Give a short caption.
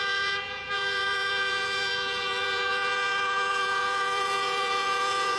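Canadian Pacific diesel locomotive's multi-chime air horn blowing.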